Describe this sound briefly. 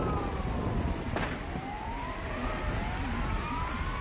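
Several emergency-vehicle sirens wailing at once, slow rising and falling sweeps overlapping each other, over a heavy low rumble.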